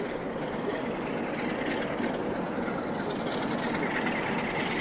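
Pair of Class 47 diesel locomotives' Sulzer engines running with a steady drone that grows slightly louder toward the end.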